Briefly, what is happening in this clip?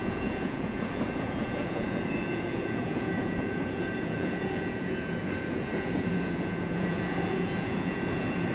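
Intermodal freight train rolling past at steady speed: a continuous rumble of wheels on rail with some clickety-clack, and a few thin, steady high-pitched tones over it.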